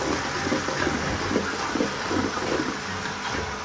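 Food sizzling as it is sautéed in a pan on the stove, a steady hiss, with one sharp knock near the end.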